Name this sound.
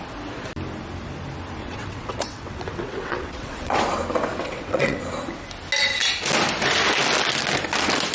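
pouring cereal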